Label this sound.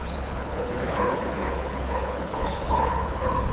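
chimpanzee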